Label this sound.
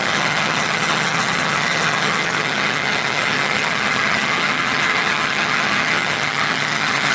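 motorcycle engine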